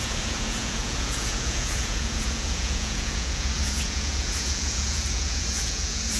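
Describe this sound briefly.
Steady rushing roar of a vacuum excavation truck's suction working through a long remote hose, with a heavy low rumble and a high hiss, unchanging throughout.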